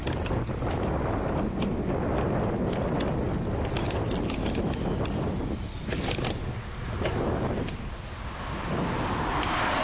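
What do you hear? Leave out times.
Wind buffeting the microphone while riding a bicycle along a road, with road traffic.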